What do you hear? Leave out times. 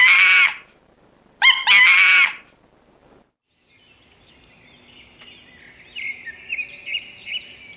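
A string of different animal calls.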